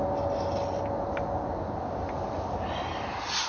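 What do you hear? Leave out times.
Dishes and utensils clinking and tapping now and then over a steady background hum.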